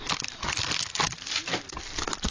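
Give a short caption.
Hanger boxes of trading cards being torn open and their packaging crinkled by hand: continuous rustling and tearing with many small sharp clicks, coming in denser clusters.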